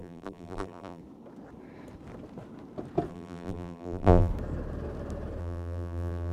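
Clicks and knocks as someone gets into a 4x4 pickup truck, then a heavy thump about halfway through, followed by the truck's engine running steadily.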